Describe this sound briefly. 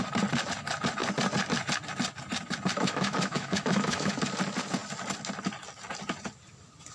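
Dry, crumbly goat manure poured from a plastic scoop through a metal funnel into a plastic jerry can: a rapid rattle of many small granules.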